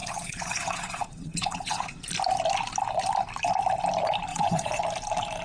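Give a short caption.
Scotch whisky pouring from a glass bottle into a ceramic mug, a steady splashing pour.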